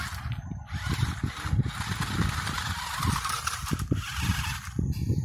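Toy RC stunt car's small electric drive motors whirring as its wheels spin and scrabble on loose dirt, starting suddenly and dying away near the end, over an uneven low rumble.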